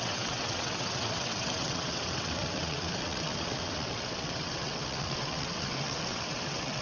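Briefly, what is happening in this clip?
Farm tractors driving slowly past, their diesel engines running steadily.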